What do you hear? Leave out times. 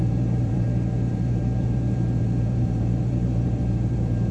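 Boeing 767-300ER turbofan engines heard from inside the cabin over the wing during the climb: a loud, steady deep drone with a faint, steady higher whine above it.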